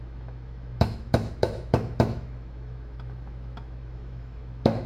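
A hammer striking a long brass punch to drive the outer grease seal into a wheel hub: five quick metallic taps about a second in, then two more near the end, over a steady low hum.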